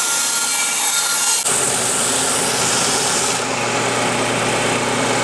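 Bandsaw running and cutting through a maple block. About one and a half seconds in, the sound changes abruptly to a different steady machine noise, a belt sander running, with a low hum joining about three and a half seconds in.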